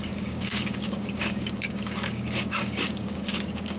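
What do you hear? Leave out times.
Close chewing of a bagel sandwich filled with cream cheese and crunchy spicy chips, with many irregular crisp crunches from the chips, over a low steady hum.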